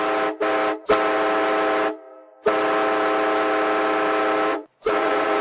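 Hockey goal horn, a many-toned air horn sounding a chord: two short blasts, a longer one of about a second, a long blast of about two seconds, then another blast starting about four and a half seconds in.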